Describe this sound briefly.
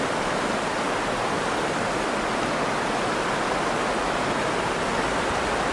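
Shallow rocky stream rushing steadily over stones and a small rapid.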